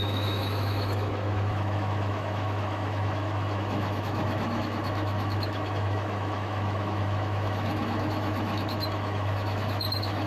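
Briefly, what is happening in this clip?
A few light knocks and clicks of a metal pipe being handled.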